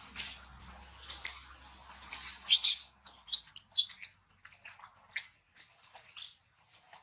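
Macaques shifting and handling a newborn on dry ground: irregular soft clicks and rustles, loudest in a short cluster about three seconds in.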